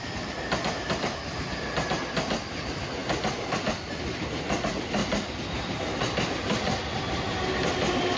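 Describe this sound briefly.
Train wheels clicking over rail joints on the JR Utsunomiya Line, in a dense run of clicks.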